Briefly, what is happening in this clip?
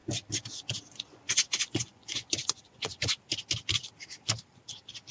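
Stiff flat paintbrush brushing over a paper-covered jigsaw-puzzle piece.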